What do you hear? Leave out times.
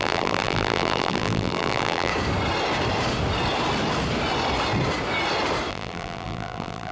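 EF200 electric locomotive hauling a long container freight train past at speed.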